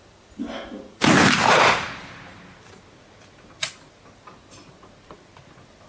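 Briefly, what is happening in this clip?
Pedersoli Whitworth .451 percussion muzzle-loading rifle firing a black-powder charge. There is a fainter snap.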